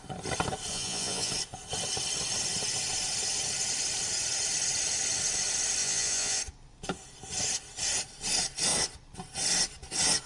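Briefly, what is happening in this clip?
Compressed-air blowgun blowing through a disconnected heater-core hose to force the coolant out of the heater core: a long steady hiss of air and spraying coolant.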